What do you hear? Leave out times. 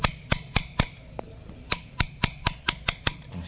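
Hammer striking a steel chisel to carve down the sawn stump of a ficus bonsai trunk.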